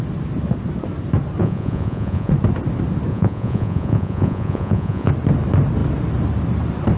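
Aerial fireworks shells bursting in an irregular string of sharp bangs over a steady low rumble, with the loudest bangs coming in a quick cluster of three a little past halfway.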